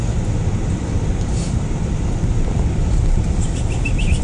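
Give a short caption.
Steady low rumble of a car driving, road and engine noise heard from inside the cabin.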